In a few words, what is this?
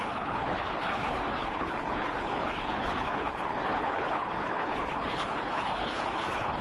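passenger train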